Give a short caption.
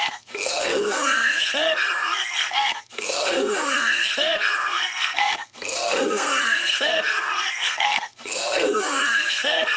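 A man's exaggerated, wheezing smoker's cough.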